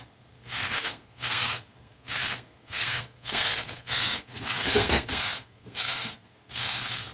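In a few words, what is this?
hair brush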